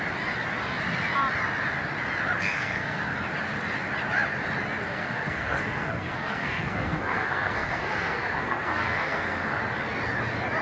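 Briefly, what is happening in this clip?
Wetland bird chorus.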